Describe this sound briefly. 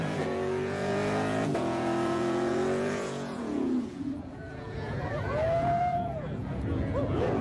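Engines revved hard during street burnouts, the pitch climbing and dropping, with tyre squeal.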